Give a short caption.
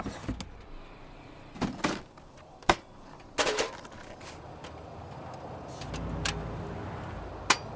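Camp cooking gear being handled: a plastic cooler set down.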